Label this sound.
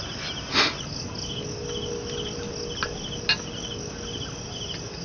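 cricket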